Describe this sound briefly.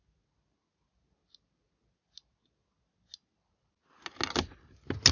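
A small cigarette-lighter car charger's metal tip and spring contacts give faint single clicks as fingers press them.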